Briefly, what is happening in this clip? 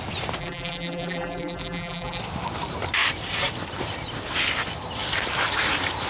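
Outdoor field ambience with a steady high background and scattered light knocks and rustles, like someone working and moving about on foot.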